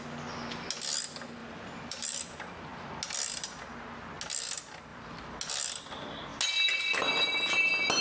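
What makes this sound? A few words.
ratchet wrench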